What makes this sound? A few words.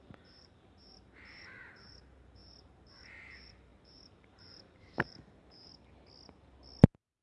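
cricket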